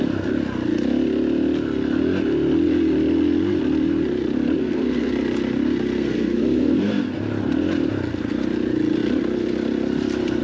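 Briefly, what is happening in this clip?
KTM enduro dirt bike's engine running along a rough dirt trail, its note rising and falling with the throttle, with clatter and knocks from the bike over the ground. The clutch is hot and dragging a little, so the bike is not accelerating well.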